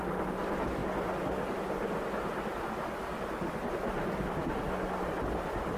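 LMS Stanier 'Black 5' 4-6-0 steam locomotive No. 45212 working a passenger train, heard from afar as a steady rushing noise with no separate exhaust beats.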